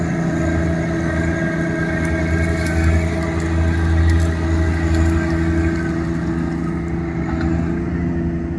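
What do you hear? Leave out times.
John Deere 1025R compact tractor's three-cylinder diesel running steadily.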